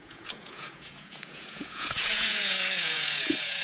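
A sharp click about half a second in, then from about two seconds in the spool of a Sougayilang Warrior WA 6000 baitcasting reel whirring as line pays out on a long cast, its pitch slowly falling as the spool slows.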